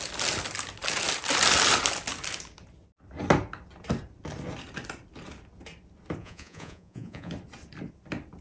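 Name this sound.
packaging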